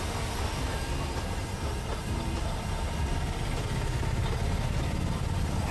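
Electric blender running steadily at full speed, blending a banana shake.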